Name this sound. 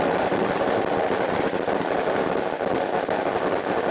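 fireworks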